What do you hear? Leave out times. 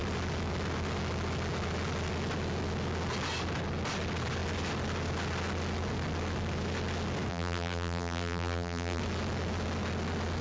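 Fishing trawler's diesel engine running steadily, a low hum under a constant rush of wind and sea noise.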